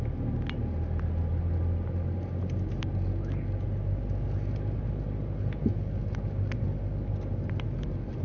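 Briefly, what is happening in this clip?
Steady low rumble of a car driving slowly through city streets.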